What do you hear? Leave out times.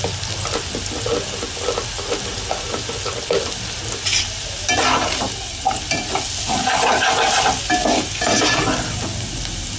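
Diced potatoes sizzling in oil in an aluminium pot, with a steel ladle stirring and scraping against the pot.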